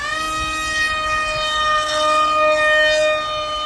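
Radio-controlled model plane's motor and propeller whining at high throttle. The pitch jumps up right at the start, then holds steady and high.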